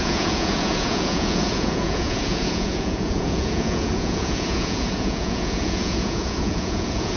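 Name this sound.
balloon burner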